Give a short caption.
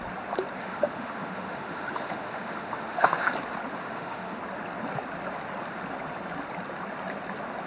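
Shallow moorland stream flowing over rocks.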